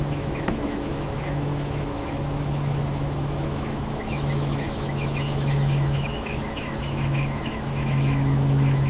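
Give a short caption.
Steady hiss with scattered faint, short high chirps.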